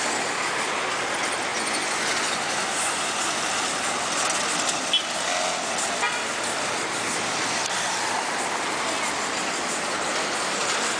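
Busy city street traffic: cars passing in a steady wash of engine and road noise, with people talking nearby and a brief high tone about five seconds in.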